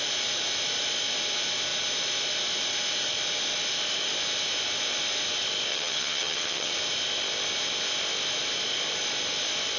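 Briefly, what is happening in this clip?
Traxxas electric RC car's motor and drivetrain whining steadily at high speed on a 2S LiPo battery, over tyre and wind rush picked up by a camera mounted on the car.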